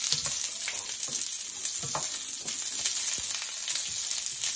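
Garlic, whole red chillies, bay leaves and green chillies sizzling in a little hot oil in a nonstick frying pan, with a spatula scraping the pan in short irregular strokes as they are stirred. This is the tempering (baghar) stage, the aromatics being sautéed.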